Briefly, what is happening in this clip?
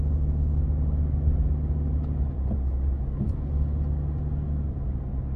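Car engine and road noise heard from inside the cabin while driving: a steady low drone whose pitch steps up and down a few times.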